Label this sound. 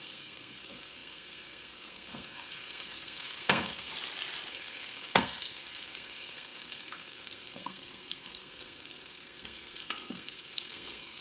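frying potatoes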